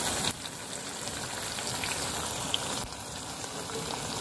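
Hot oil sizzling steadily with scattered small crackles as besan-battered ajwain-leaf bhajis deep-fry in a kadhai.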